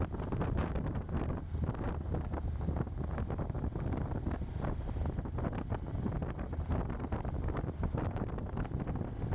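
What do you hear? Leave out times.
Moto Guzzi Bellagio's air-cooled V-twin engine running steadily under way on the move, heard with heavy wind noise buffeting the microphone.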